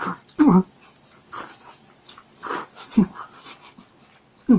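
A person eating too-hot cup udon noodles: short huffing breaths through the mouth and slurps, with chewing between and a few brief voiced grunts.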